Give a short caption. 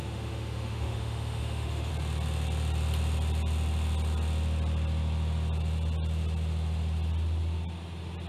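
Diesel railcar's underfloor engine pulling away from a station stop.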